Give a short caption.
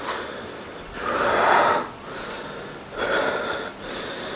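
A person breathing heavily through the mouth, in and out.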